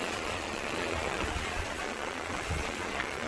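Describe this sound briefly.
Steady wash of shallow sea water at the shore, an even hiss with no distinct splashes.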